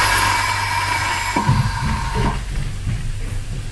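Land Rover Defender air suspension lowering to its extra-low height: a faint steady whine with a faint hiss that stop about two and a half seconds in, over a low hum.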